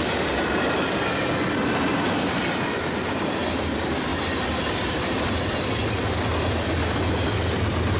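Freight cars rolling past close by, wheels clacking over the rail joints with a faint squeal of wheels on rail. Over the last couple of seconds the low rumble of a diesel locomotive's engine builds as the trailing locomotive draws alongside.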